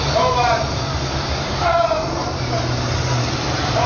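Large combine diesel engines running steadily, a constant low drone, with brief indistinct voices over it about half a second in and again about two seconds in.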